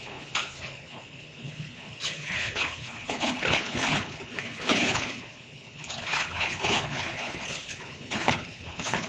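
Aluminium foil crinkling and rustling in irregular bursts as the wrapping is pulled open.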